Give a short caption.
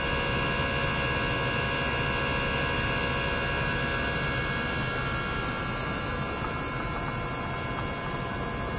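Steady electrical hum with several fixed high tones over a faint hiss, from an ultrasonic bath and probe setup running with a small circulation pump.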